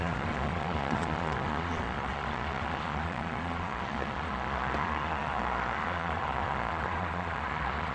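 Steady outdoor background noise: an even hiss with a low rumble and no distinct events.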